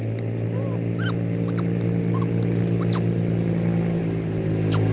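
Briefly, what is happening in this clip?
A motor vehicle engine runs steadily.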